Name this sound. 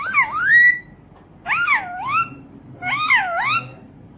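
parakeet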